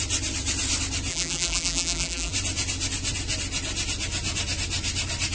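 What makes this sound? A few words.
frying oil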